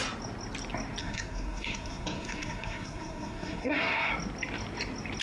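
Close-miked eating sounds: wet chewing and small mouth clicks as fried chicken on bread is eaten, with a brief voiced sound about three and a half seconds in. A faint, even, high chirping ticks in the background.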